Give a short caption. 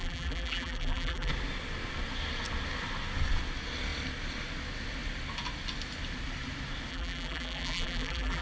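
A motorcycle fuel tank's filler cap being closed and locked with the ignition key.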